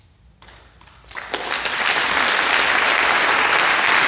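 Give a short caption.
Audience applause for a choir: a short hush.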